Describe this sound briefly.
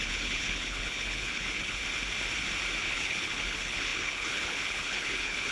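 Steady rushing wind noise over a camera mounted on the outside of a car running flat out down a drag strip, with a low road rumble beneath.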